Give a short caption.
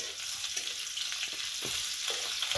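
Chopped onions frying in oil in a steel kadhai, sizzling steadily. A spoon scrapes and taps against the pan again and again as they are stirred.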